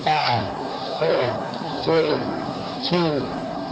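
A man's voice counting down the last seconds of a rocket launch countdown, one short number about every second, over steady background noise.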